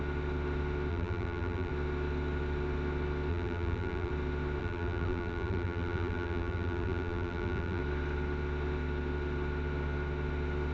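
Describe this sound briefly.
Kolb Firestar II ultralight's two-stroke engine and pusher propeller running steadily in cruise flight, one unchanging drone heard from the cockpit.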